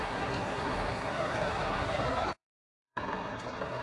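Heavy diesel truck engine running steadily at idle, with a steady whine over it. The sound cuts out for about half a second a little past halfway, then the engine noise picks up again.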